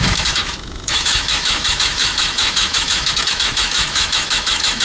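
Yamaha FZS600 inline-four engine being turned over on its electric starter with an even, rapid beat of compression pulses and not firing. A short burst, a break about half a second in, then it cranks again. The engine is running out of fuel: the filter in the fuel pump turns out to be empty.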